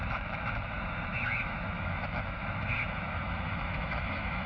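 Old reel-to-reel film projector running: a steady mechanical whirring with a fast, even rattle.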